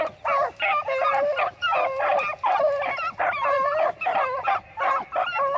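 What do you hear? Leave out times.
A pack of hounds baying together, many overlapping bawls and yelps almost without pause, as they run a scent line.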